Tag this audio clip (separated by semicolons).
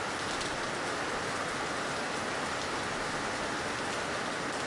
ambiance; ambience; ambient; concrete; drip; dripping; drops; field-recording; Island; pour; rain; raindrops; raining; shower; Tropical; water; weather